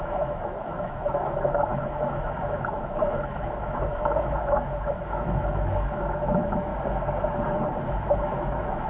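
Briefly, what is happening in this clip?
Water rushing past the hulls of a Corsair F-24 MKII trimaran sailing fast.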